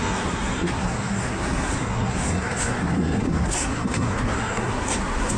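Steady outdoor rumble of road traffic, with faint voices now and then.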